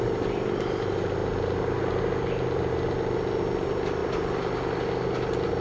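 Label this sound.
lathe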